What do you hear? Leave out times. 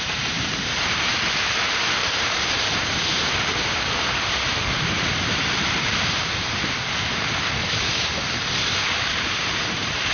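Steady rushing noise of wind on the microphone, mixed with cross-country skis hissing as they glide over groomed snow.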